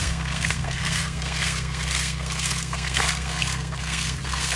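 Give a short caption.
Hands sloshing and scooping in shallow muddy water, with repeated small splashes and trickles throughout, over a steady low hum.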